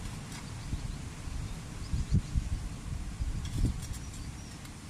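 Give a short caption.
Wind buffeting the microphone in a gusty low rumble.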